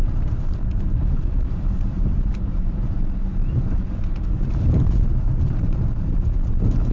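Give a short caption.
Car driving on a rough, narrow road, heard from inside the cabin: a loud, steady low rumble of engine and tyres.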